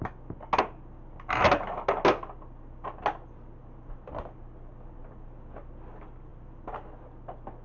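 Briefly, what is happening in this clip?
Plastic toy Tonka tow truck being crushed under a cowboy boot: irregular sharp cracks, snaps and knocks of the plastic body, coming in clusters.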